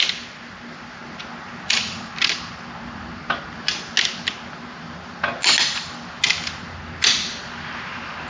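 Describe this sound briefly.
Click-type torque wrench set to 50 tightening connecting-rod nuts: the ratchet head ticks in short runs, and the wrench gives sharp clicks, many in quick pairs, as it reaches its set torque.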